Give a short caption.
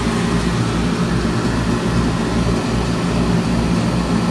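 Rabbit CO2 laser engraver running an engraving job: a steady machine hum with a regular low pulsing as the laser head works back and forth over the strip.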